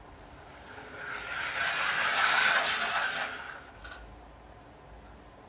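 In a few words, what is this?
RC car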